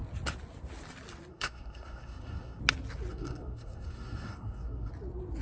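A pigeon cooing several times in short, low, wavering notes. A few sharp clicks and rustles from gloved hands digging in garden soil, the loudest click about two and a half seconds in.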